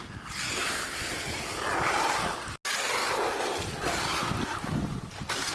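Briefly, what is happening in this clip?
Brushless electric RC buggies driven hard on a loose, dusty surface, their tyres scrabbling and spraying grit in a dense, continuous hiss that swells and dips as they pass.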